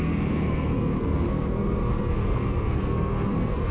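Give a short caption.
Onboard sound of a 270cc kart engine at racing speed, its pitch rising and falling as the throttle opens and closes through the corners.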